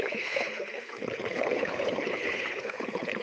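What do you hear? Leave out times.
Scuba breathing heard underwater.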